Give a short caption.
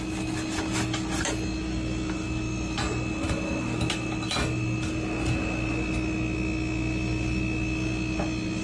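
A small brush scrubbing dust off refrigerator coils.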